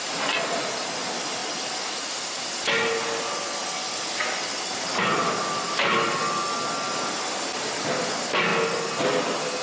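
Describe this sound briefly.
CNC fully hydraulic die forging hammer (CFM C88K, 63 kJ) striking in a die.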